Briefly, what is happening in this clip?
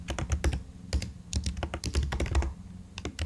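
Typing on a computer keyboard.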